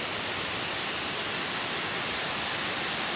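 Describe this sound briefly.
Iron-ore pellets pouring down ore-dock chutes into a lake freighter's cargo hold: a steady rushing hiss.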